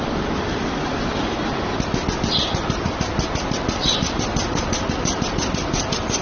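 Fine stainless-steel mesh sieve shaken in a quick even rhythm, ground roasted date seed powder sifting through the mesh with a soft hiss at first, then about five rustling bursts a second from about two seconds in, growing louder.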